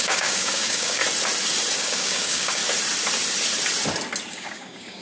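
Tap water running into a plastic basin of ice cubes in a steel sink: a steady splashing hiss with a few light clicks. It stops about four seconds in.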